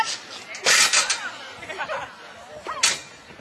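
Agility teeter-totter board banging down once onto the ground as the dog rides it to the low end: one loud, sharp bang about half a second in, with a short ringing after it.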